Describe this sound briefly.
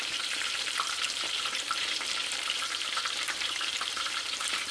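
Chicken wings frying in hot oil.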